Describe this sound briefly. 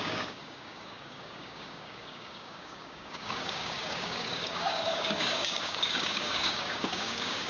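Water running and splashing, with many small irregular clicks and knocks.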